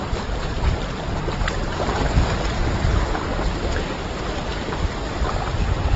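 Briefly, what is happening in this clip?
Wind buffeting the microphone in an uneven low rumble over a steady wash of sea against rocks, with a few faint clicks.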